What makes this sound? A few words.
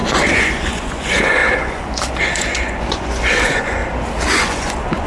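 breathing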